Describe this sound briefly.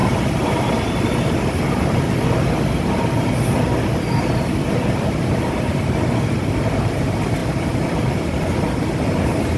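Six-colour shaftless rotogravure printing press running.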